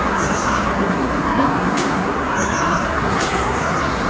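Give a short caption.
Small songbirds chirping.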